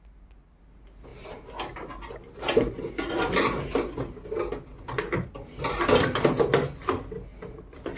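Cables and a SATA power connector being handled and pushed onto an SSD inside a desktop PC case: scattered plastic clicks, rubbing and light knocks that start after about a second and a half and come thickest near the middle and towards the end.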